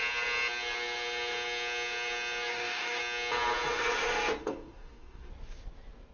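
Ultrasonic cleaner running with an iPhone logic board held in its bath of cleaning solution to loosen flux: a steady buzzing hum with a high hiss. It gets louder about three and a half seconds in and cuts off suddenly about a second later, leaving only faint splashes.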